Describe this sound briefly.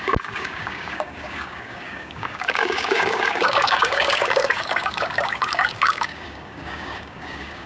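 Hands stirring red lentils in a clay bowl.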